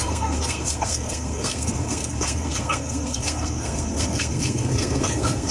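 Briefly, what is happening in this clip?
Hands mixing flour-coated potato strips, spinach and onion for pakora: fast, irregular wet squishing and clicking over a steady low hum, broken by two brief dropouts.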